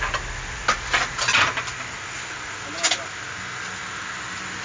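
A few brief clicks and rustles, the loudest about one and a half seconds in, over faint room noise.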